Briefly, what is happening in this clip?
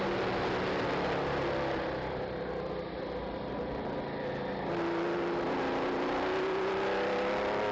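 Sports car engine running hard and revving up.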